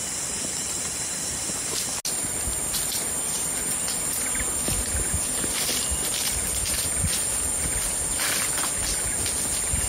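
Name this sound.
insects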